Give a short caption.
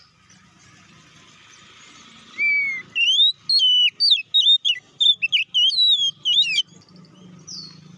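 Oriental magpie-robin singing in three bursts of quick, varied whistled notes.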